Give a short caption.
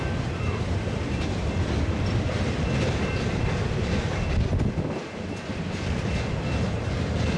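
Freight cars of a CSX continuous welded rail train rolling past: steel wheels rumbling on the rails with repeated clicks and knocks.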